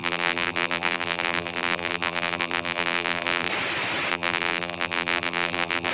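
Steady, even hiss that holds at one level without a break.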